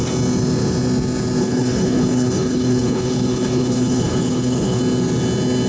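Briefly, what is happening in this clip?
Rolls-Royce AE 3007 turbofan of an Embraer 145 at takeoff and climb thrust, heard from the cabin right beside the rear-mounted engine: a loud, steady roar with several steady whining tones over it.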